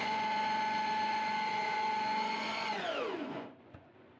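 Preethi Zodiac mixer grinder's 750 W motor driving the food-processor slicer disc through a carrot, running with a steady whine. About three seconds in it is switched off and winds down, falling in pitch, to a stop.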